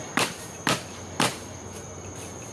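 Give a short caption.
Wooden pallet being broken apart by kicking and pulling: sharp cracks and knocks of wood in short clusters.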